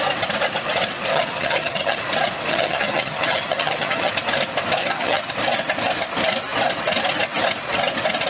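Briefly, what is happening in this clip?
Grumman TBF Avenger's 14-cylinder Wright R-2600 radial engine running at idle on the ground, a steady rapid beat of firing pulses with the propeller turning.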